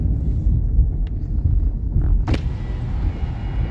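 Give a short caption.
Steady low rumble of a car heard from inside the cabin.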